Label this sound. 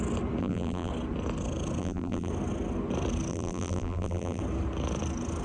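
cat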